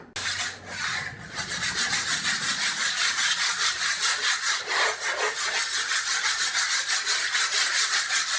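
Sanding block rubbed by hand over a painted faux-granite countertop in quick, even back-and-forth strokes, a rhythmic scratchy hiss that starts about half a second in. The dried paint is being lightly sanded smooth before the sealer goes on.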